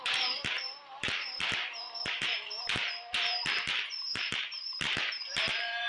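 Fireworks going off in a rapid string of sharp bangs, about two or three a second, with a wavering tone underneath.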